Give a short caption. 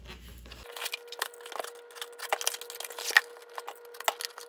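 Packaging being handled and torn open: rustling, crinkling and tearing.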